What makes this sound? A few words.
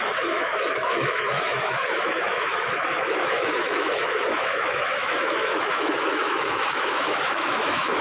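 floodwater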